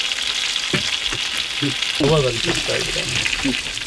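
Sausages sizzling in a frying pan on a gas stove: a steady crackling hiss.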